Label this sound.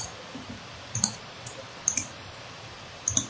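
computer mouse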